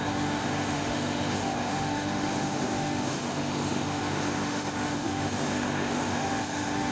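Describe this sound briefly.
Backpack brush cutter's small petrol engine running steadily at working speed as its trimmer head cuts grass, holding an even pitch throughout.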